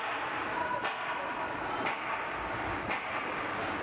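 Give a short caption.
Steady ice-arena background noise during a ringette game.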